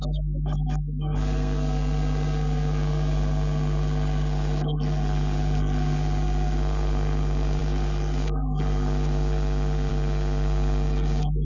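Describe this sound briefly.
Steady electrical mains hum: a low buzz with a stack of many evenly spaced overtones.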